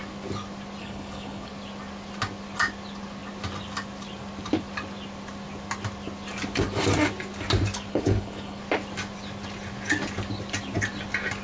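Scattered light clicks and metallic taps of small hand tools against a transistor radio's metal chassis and circuit board, a few bunched together about halfway through, over a faint steady hum.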